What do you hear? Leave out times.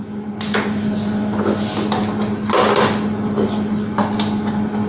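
Micropipette and plastic tube handling.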